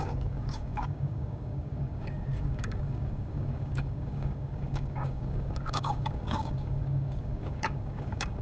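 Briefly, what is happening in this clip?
Loud open-mouthed chewing and crunching of food, amplified through a handheld megaphone held to the mouth.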